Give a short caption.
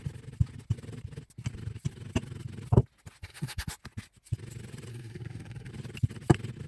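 Hands and a spoon working dough on a silicone baking mat.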